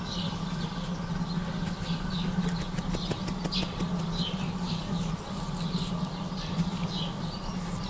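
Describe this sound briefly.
Small birds chirping.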